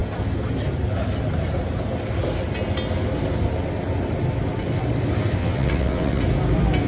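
Liver frying on a tawa griddle, sizzling steadily while a spatula stirs it, with a few sharp clicks of the spatula against the pan about three seconds in.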